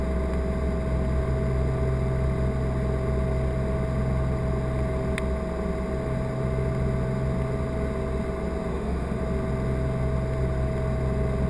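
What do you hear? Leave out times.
Cabin sound of a Cessna 414A in flight: its twin turbocharged Continental piston engines and propellers droning steadily, with a throbbing beat between the two engines.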